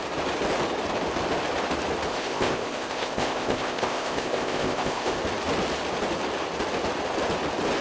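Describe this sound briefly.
Fireworks stock going off inside a burning warehouse: a continuous dense crackle of many rapid pops and small bangs over a steady rushing noise.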